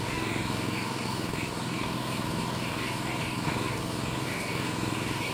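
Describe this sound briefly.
Zubr 12 hp walk-behind tractor's single-cylinder diesel engine running steadily with its trailer on a slope.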